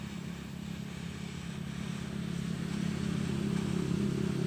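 A steady low engine hum, like a motor idling, growing a little louder from about one and a half seconds in.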